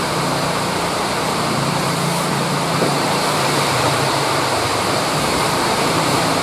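Steady background hiss with a faint low hum: room tone, with no speech.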